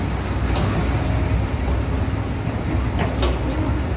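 Diesel engines of excavators and dump trucks running together in a steady low rumble, with a few light knocks of machinery.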